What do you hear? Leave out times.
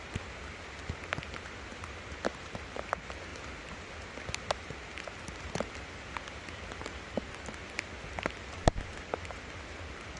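Heavy rain falling on leaves and wet ground, a steady hiss with many sharp drops spattering close by.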